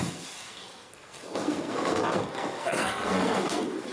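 Handling noise of a fiberglass RC jet fuselage: hands rubbing and scraping over the shell for about two seconds, with a sharp click near the end.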